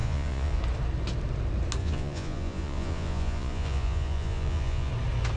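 Steady low rumble of a moving coach bus heard from inside the cabin, with a couple of light clicks, one about one and a half seconds in and one about five seconds in.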